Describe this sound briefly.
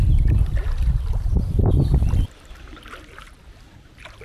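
Kayak paddling on calm water: the paddle blades dipping and dripping, with small splashes at irregular intervals.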